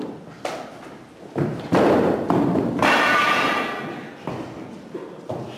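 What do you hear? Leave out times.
Indistinct voices in a large hall, with scattered thumps and knocks throughout.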